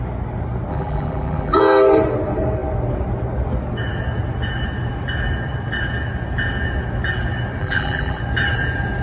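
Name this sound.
train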